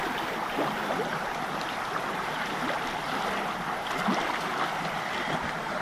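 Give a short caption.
A river flowing over a shallow, rippled stretch: a faint, steady rush of water.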